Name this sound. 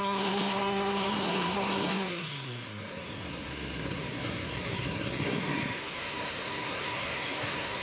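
brush cutter engine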